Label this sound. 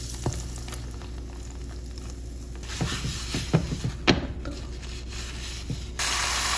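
frying food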